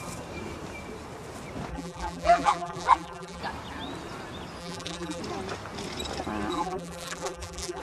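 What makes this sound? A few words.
dog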